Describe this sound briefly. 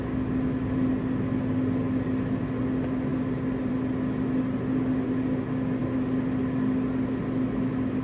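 Steady electrical hum with one held tone over even room noise.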